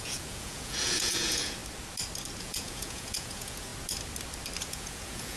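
Light, scattered metallic clicks, about half a dozen at uneven intervals, from small brass lock pins and tools being handled over a pin tray while the driver pins of a gutted padlock cylinder are laid out. A soft brief rustle comes about a second in.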